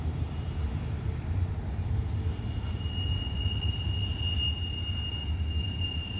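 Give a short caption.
Double-stack intermodal freight train rolling past on a curve: a steady low rumble of cars and wheels, with thin high wheel squeals that come and go.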